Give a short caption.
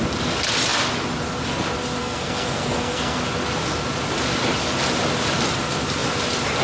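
Hitachi Zaxis 350 high-reach demolition excavator running steadily under load, its diesel engine and hydraulics making a continuous hum. Scattered knocks and cracks come as the Trevibenne crusher jaws break concrete.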